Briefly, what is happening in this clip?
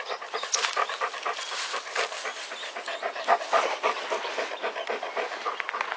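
A black-and-tan dog panting quickly and steadily, right up close to the microphone.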